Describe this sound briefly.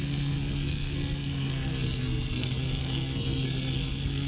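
Weight-shift control trike's engine running steadily in cruise flight, a constant drone with rushing wind noise.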